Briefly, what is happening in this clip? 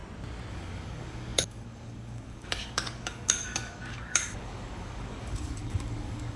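Kitchen clatter of utensil clicks and knocks.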